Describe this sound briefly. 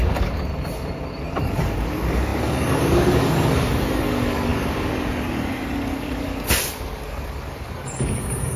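Mack LR garbage truck pulling up to a curbside cart: engine running, with several clanks and bangs.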